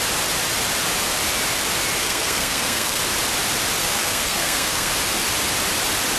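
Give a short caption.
Steady hiss of FM receiver static from a software-defined radio tuned to the ISS's 145.800 MHz amateur downlink, with no signal left to demodulate as the station sinks toward the horizon near loss of signal.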